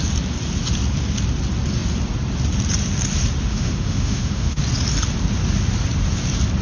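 Grass blades rustling and crackling faintly as a hand brushes and presses through them, over a steady low rumble.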